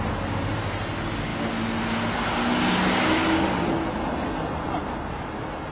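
A car passing by on a wet street: tyre and engine noise swells to a peak about two and a half to three and a half seconds in, then fades away.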